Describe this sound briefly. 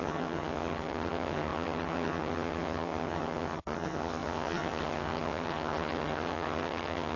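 Rushing whitewater river water, a steady continuous wash, with scattered low thumps of wind buffeting the microphone.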